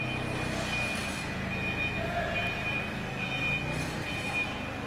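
Propane-fuelled engine of a CAT GC30K forklift running steadily as the truck drives and turns, with a high-pitched tone that comes and goes over it.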